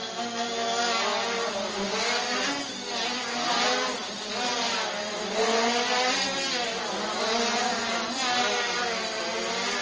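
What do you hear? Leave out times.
Micro quadcopter's four Turnigy 1811 2900 kV brushless motors with 5030 propellers: a short beep.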